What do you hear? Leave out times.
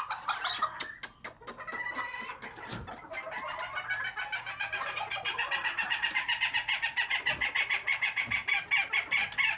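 Brown-red Old English Game bantam chickens calling.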